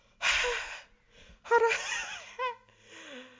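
Beatboxer's mouth and breath sounds. A loud breathy blast comes about half a second in, then short pitched vocal notes mixed with breath, and near the end a faint note that slides down in pitch.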